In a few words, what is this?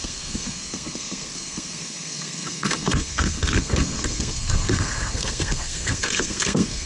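handling noise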